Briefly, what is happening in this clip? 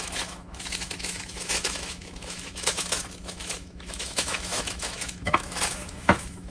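Clear plastic protective wrap crinkling and tearing as it is cut and pulled off a tote bag's handles.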